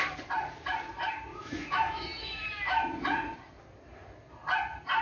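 Dog barking and yipping in short bursts, with one longer drawn-out call about two seconds in, then two more short barks near the end.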